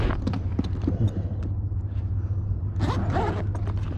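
A soft tool bag being handled and set down on the sheet-metal top of a package HVAC unit. Two short rustling, scraping bursts come at the start and about three seconds in, with light clicks between them and a steady low hum underneath.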